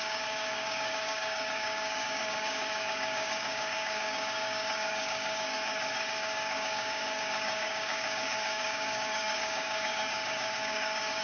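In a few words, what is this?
metal lathe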